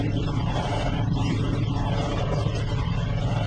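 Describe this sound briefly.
Cruiser motorcycle engine running steadily at road speed, a loud continuous rumble.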